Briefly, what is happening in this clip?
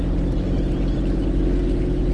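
Fishing boat's engine running steadily: a constant low hum made of several steady tones.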